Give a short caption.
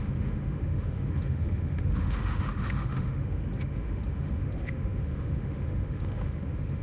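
Steady low rumble of a car heard from inside the cabin.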